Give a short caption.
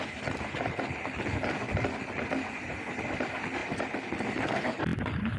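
Mountain bike rolling over a rough gravel singletrail: steady tyre crunch with many irregular clicks and rattles.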